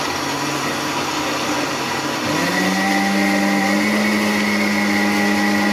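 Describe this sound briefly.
Electric mixer grinder motor running with a steel jar, grinding a thick mix of grated coconut, curd, green chillies and salt.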